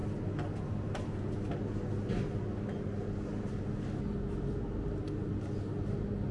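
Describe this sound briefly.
Steady low electrical hum of a convenience store's refrigerated display cases, with scattered light clicks and crinkles of plastic food packaging being handled.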